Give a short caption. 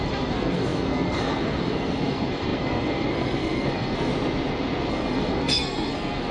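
Heavy industrial machinery running steadily.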